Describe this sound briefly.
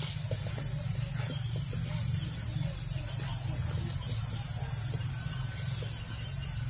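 Insects trilling steadily in several high-pitched tones over a low rumble.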